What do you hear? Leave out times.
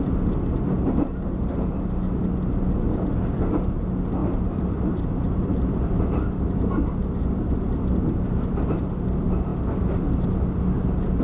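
A diesel railcar running steadily at speed, heard from inside the carriage: a continuous rumble of wheels on rail under a steady low engine drone, with faint scattered clicks.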